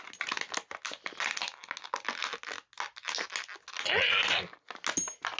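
Clear plastic packaging bag crinkling and tearing in the hands as Beyblade parts are worked out of it, a fast run of small crackles, with a louder, longer burst about three and a half seconds in.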